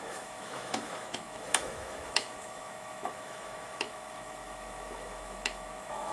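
Sharp, irregularly spaced clicks from a Sony C40 Betamax deck's front-panel buttons and tape mechanism, about seven in all, the loudest two around two seconds in, over a faint steady machine hum.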